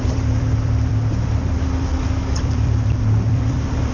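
Outboard motor of a center-console fishing boat running steadily with a low hum, under wind and water noise on choppy sea.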